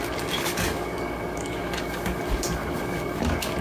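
Handling noises as items are set down and picked up: a few light clicks and knocks, with one dull thump about three and a half seconds in.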